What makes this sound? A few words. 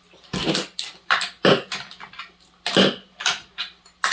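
chainsaw parts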